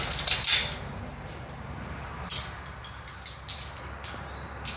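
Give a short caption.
Metal hand tools clinking and clicking as a wrench and socket are worked on the mounting bolts of a front-mount intercooler, in irregular sharp clinks throughout.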